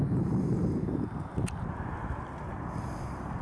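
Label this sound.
wind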